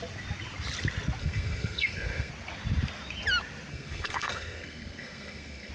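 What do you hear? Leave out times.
Otters splashing and paddling in shallow ditch water.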